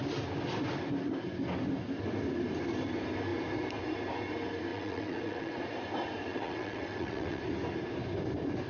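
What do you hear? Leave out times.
Passenger train carriage running at speed, heard from inside.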